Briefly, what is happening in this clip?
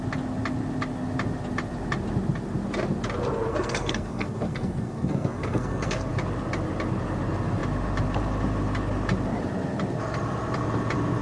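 Diesel engine of a milk tanker lorry running steadily under way, heard from inside the cab.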